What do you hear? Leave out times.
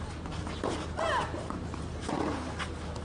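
A tennis rally on a clay court.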